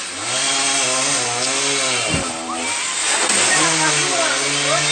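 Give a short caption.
Chainsaw running under load, its engine pitch repeatedly sagging and picking back up as it bites into the wood, with a few sharp knocks.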